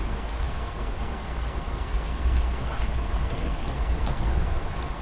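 Computer keyboard keystrokes and mouse clicks, scattered and faint, most of them bunched about halfway through, over a steady low hum.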